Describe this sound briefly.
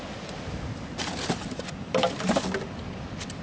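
Surf and wind noise on the microphone.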